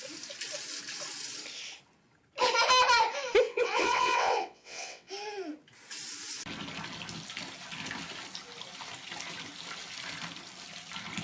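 Tap water running into a sink with a baby splashing in it. About two and a half seconds in, a baby laughs loudly for about two seconds, with a short vocal sound after it. After a cut, a bathtub spout runs steadily into the tub.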